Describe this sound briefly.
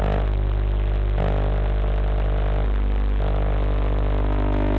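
Loud steady electrical buzz from an analog FPV video link's audio channel, many fixed tones stacked together.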